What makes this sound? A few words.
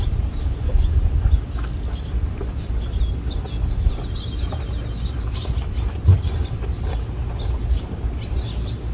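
birds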